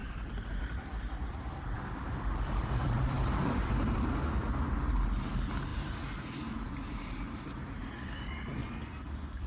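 Low rumble of a passing vehicle, swelling to its loudest about halfway through and then fading.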